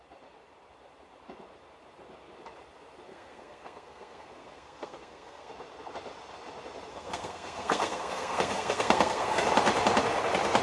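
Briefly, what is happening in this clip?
A 115 series electric multiple-unit train approaching and passing.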